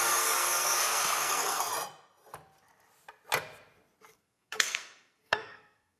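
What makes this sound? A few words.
mitre saw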